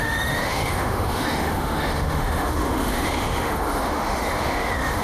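Small electric RC sport plane's motor and propeller whining overhead, the pitch rising and falling in arcs about once a second as it manoeuvres, over a low rumble of wind on the microphone.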